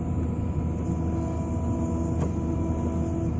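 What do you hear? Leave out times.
Volvo EW160 wheeled excavator's diesel engine and hydraulics running steadily while its hydraulic mowing basket cuts ditch-bank grass.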